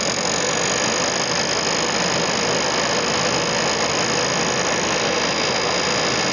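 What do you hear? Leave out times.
Steady whirring hiss of running lab equipment, with faint high steady whines over it and no separate knocks or events.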